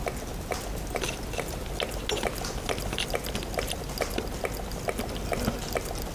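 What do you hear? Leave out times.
Meccano model Stirling engine running, its displacer and piston linkage giving a light, irregular ticking and clicking of small metal parts.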